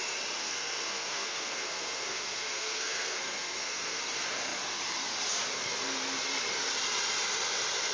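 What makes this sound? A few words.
hair dryer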